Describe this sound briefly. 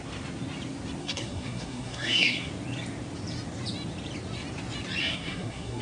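Java sparrows (Java finches) chirping: short, scattered calls throughout.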